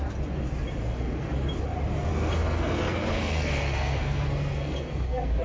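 Busy street traffic with a steady low engine rumble, swelling as a vehicle passes close and loudest about three seconds in. A pedestrian-crossing signal ticks slowly and regularly, about once every 0.8 seconds.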